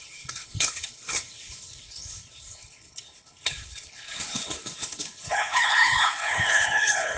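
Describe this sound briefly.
Metal spoons clicking against plates and a serving bowl.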